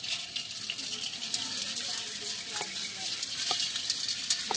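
Live freshwater crabs moving in a steel pot of shallow water: a steady crackling hiss dotted with small clicks of legs and claws against the metal.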